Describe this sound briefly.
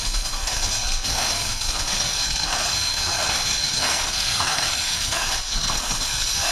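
Steam locomotive standing with steam hissing steadily over a low rumble.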